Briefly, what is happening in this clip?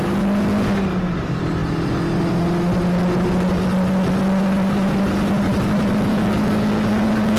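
VW Lupo's swapped 1.8T four-cylinder turbo engine with a GT30 turbocharger, heard loud from inside the cabin under hard driving.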